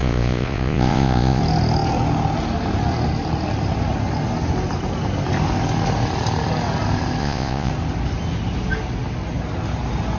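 Street traffic: motor vehicle engines running close by, with a steady whine from about a second in until about seven and a half seconds in.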